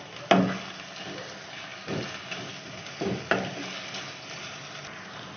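Onion, tomato, capsicum and chopped curry leaves, coriander and mint sautéing in oil in a kadai: a low, steady sizzle, with a wooden spatula stirring and scraping through the vegetables in three louder strokes.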